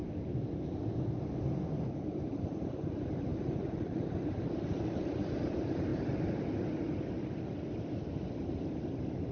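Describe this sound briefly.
Pacific Ocean surf breaking over rocks and washing up a sandy beach.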